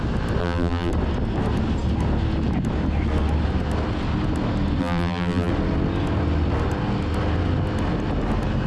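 Motorcycle riding at a steady speed: an even engine drone under heavy wind rush on the microphone.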